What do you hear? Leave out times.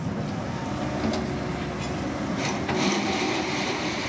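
SANY crawler excavator's diesel engine running steadily while it scoops crushed-stone ballast and dumps it into a tipper truck's steel body.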